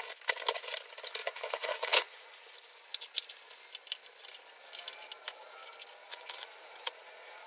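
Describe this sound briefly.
Cardboard box and its packing being handled and rustled while a drum pad is unpacked.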